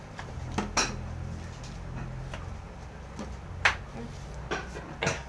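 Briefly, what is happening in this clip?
Eating utensils clinking against a plate while eating.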